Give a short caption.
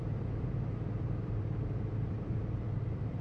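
Steady drone of a car cruising on the highway, heard inside the cabin: a low engine hum under the rush of tyre and road noise.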